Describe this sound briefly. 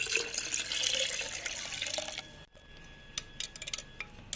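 A wire whisk churns buttermilk in a container: liquid sloshes and splashes, with many sharp clicks of the whisk against the container.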